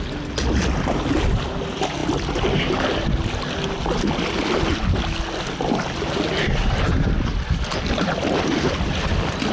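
Paddle strokes splashing and water rushing along the hull of an inflatable stand-up paddle board paddled fast, with wind buffeting the microphone.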